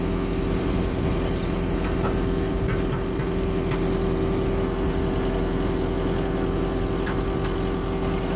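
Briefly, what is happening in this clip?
Backhoe's diesel engine running steadily while it digs, with a laser-level receiver on the grade rod beeping at a high pitch over it.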